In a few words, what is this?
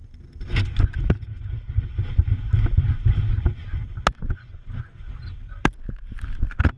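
dog movement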